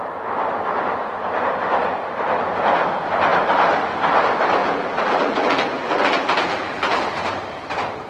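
A short train crossing a steel truss railway bridge, its wheels clattering over the rail joints. The sound builds to its loudest in the middle and begins fading away near the end.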